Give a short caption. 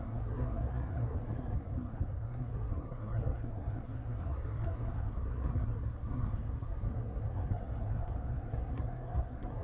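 SFO AirTrain automated people-mover car running along its elevated guideway, heard from inside the car.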